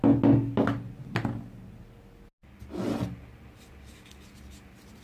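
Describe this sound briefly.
Drawing supplies handled on a wooden tabletop: scattered clicks and light knocks.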